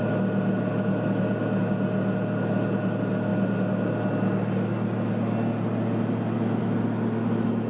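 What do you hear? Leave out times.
Cockpit noise of a Pilatus PC-12's single Pratt & Whitney PT6A turboprop engine and propeller in flight.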